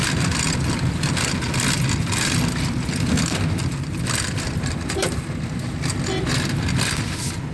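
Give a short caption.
Road noise inside a moving car's cabin: a steady low rumble of engine and tyres on a rough dirt road, with frequent short knocks and rattles as the car goes over bumps.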